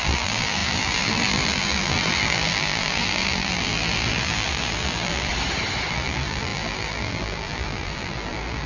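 Tyre hiss from traffic on a wet road, swelling for a few seconds and then easing off, with wind rumbling on the microphone, strongest at the very start.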